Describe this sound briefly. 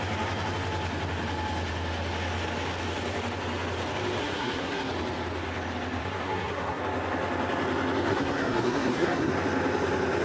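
Pacific National grain train departing.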